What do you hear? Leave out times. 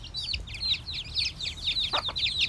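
A brood of chicks peeping constantly as they scramble over a worm, many high chirps overlapping.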